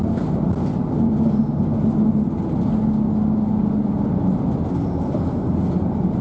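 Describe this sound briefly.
Dennis Dart single-deck bus heard from inside the saloon while on the move: the diesel engine runs under constant road noise, its note stepping and wavering up and down with speed. There are a few knocks and rattles from the body.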